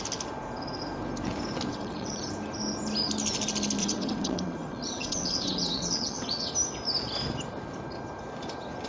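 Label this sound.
songbird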